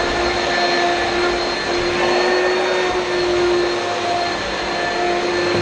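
Oreck XL2 upright vacuum cleaner running steadily: a constant motor hum over an even rush of air.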